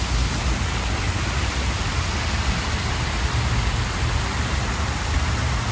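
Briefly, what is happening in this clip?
Steady rushing of water spilling down an artificial rock waterfall, over a low rumble.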